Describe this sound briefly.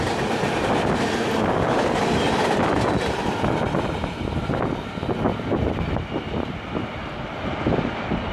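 Freight cars of a local freight train, mostly empty center beam flat cars, rolling past close by, their wheels clacking over the rail joints.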